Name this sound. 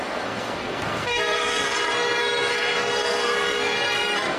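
train horn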